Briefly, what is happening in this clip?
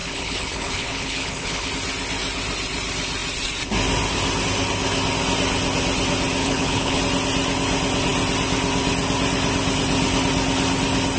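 Sawmill band saw running steadily while sawing a rengas log into boards.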